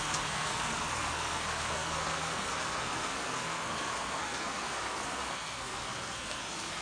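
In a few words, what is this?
rain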